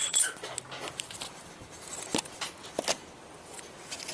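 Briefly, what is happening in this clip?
Thin plasma-cut steel discs clinking and scraping against each other as they are picked up and slid one after another onto a square steel tube axle. The contacts come as irregular short metallic clinks, some with a brief ring, with short pauses between.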